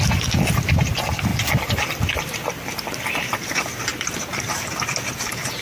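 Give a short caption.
Two puppies feeding from a plastic bowl, making quick, irregular wet smacking and clicking mouth sounds.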